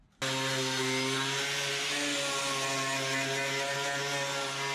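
A handheld power tool starts abruptly about half a second in and runs steadily at one speed, a loud even hum with a strong hiss over it.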